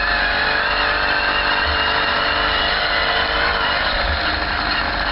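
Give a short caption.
Babetta 207 moped's small two-stroke single-cylinder engine running steadily under way on a bumpy dirt track, its pitch wavering slightly, with wind rumbling on the helmet-camera microphone.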